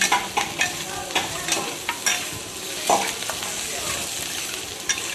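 Chopped capsicum, green chillies and onions frying in oil in a pan with a steady sizzle, being stirred, the utensil clicking and scraping against the pan many times.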